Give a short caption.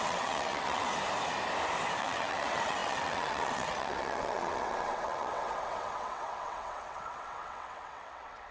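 Corail Intercités passenger train passing at speed.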